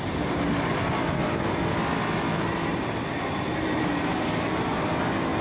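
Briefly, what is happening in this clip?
Alstom RegioCitadis low-floor tram arriving slowly, its running noise and a faint motor hum mixed into the steady rumble of a large railway station hall.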